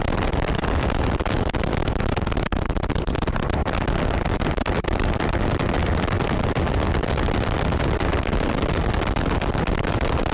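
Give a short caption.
Steady wind rush buffeting the microphone of a scooter riding at speed.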